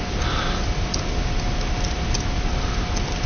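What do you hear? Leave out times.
Computer keyboard typing.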